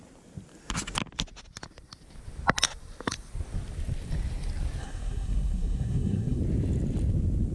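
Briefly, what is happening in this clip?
Wind buffeting the microphone.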